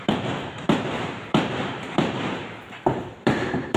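A series of sharp knocks, about two a second, each ringing on briefly in a large, echoing hall.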